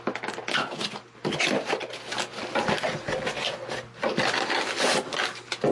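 Cardboard box being opened and unpacked by hand: the flaps and inner cardboard tray scrape and knock, with a few sharp knocks on the wooden desk and the rustle of the product's wrapping.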